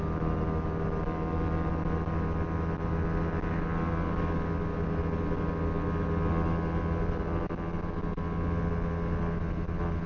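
Motorcycle engine running at a steady cruising speed, heard from on board the bike, its pitch holding level.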